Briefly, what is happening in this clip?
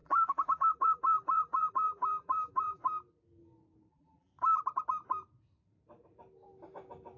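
Zebra dove (perkutut) singing.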